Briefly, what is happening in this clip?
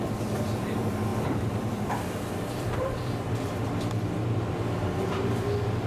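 Interior of a 201-series electric commuter train: over the steady hum of its onboard equipment.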